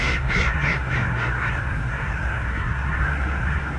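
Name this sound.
bird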